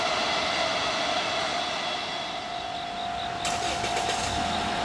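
Japanese freight train running past on the Tokaido Line: a steady hum and rumble of the passing wagons with a held whine, changing abruptly about three and a half seconds in.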